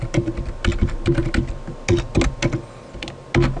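Typing on a computer keyboard: a run of irregular keystrokes, with one louder click shortly before the end.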